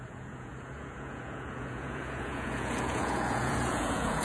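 A car driving past close by: its engine hum and tyre noise grow steadily louder and peak near the end as it passes.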